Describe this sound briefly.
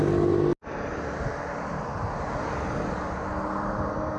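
Sport motorcycle engines running hard as bikes pass.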